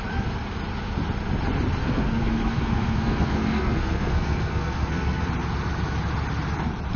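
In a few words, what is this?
combine harvester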